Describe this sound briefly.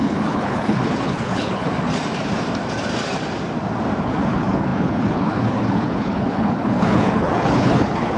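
Tram running on rails.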